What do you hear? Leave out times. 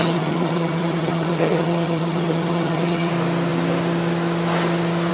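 Steady electrical hum made of two low tones, with a few soft clicks.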